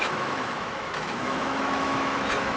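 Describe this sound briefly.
Thick steel binding wire being twisted tight with pliers, with scraping and many sharp metallic clicks and ticks.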